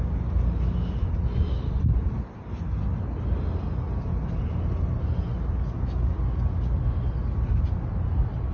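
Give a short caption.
Insects calling at night.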